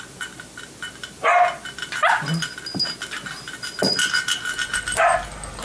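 A puppy barking: a few short, sharp barks, spaced about a second apart.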